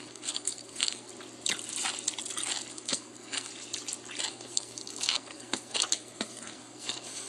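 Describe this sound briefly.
A person chewing food close to the microphone, with irregular crunches and small mouth clicks.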